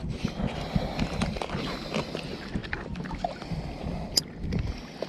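Shallow bay water lapping and sloshing around a wading angler, with wind on the microphone and a few light knocks and clicks from handling a caught fish.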